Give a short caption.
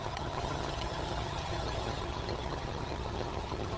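Blue Bird Vision school bus engine idling steadily, heard from inside at the driver's seat.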